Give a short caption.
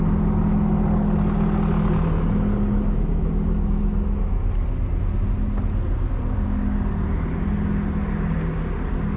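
City road traffic: car engines and tyres passing in a steady low rumble.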